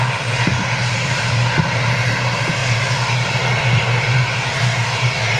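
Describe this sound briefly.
Boeing 757 jet engines running steadily as the airliner rolls slowly along the runway, a smooth engine roar with whining tones that drift slowly down and back up in pitch.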